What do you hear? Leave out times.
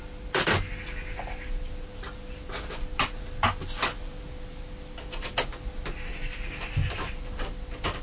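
Scattered clicks and light rattles of a negative battery cable and its connector being handled and fitted by gloved hands.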